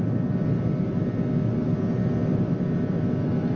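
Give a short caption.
Boeing 737-700 cabin noise in the climb after takeoff, heard from a window seat beside the wing: a loud, even rush of airflow and CFM56 engine drone, with a few faint steady hums.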